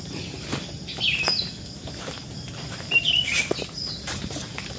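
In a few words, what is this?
rooster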